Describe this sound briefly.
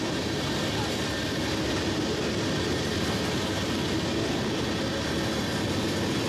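A freight train of empty tank cars rolling past at speed, with a steady loud rumble of steel wheels on rail.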